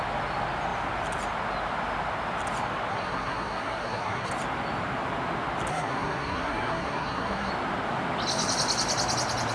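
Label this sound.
jet airliner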